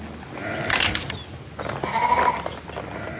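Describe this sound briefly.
A flock of sheep bleating, with a string of separate calls at irregular intervals.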